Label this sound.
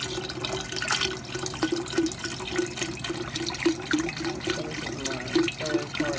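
pouring liquid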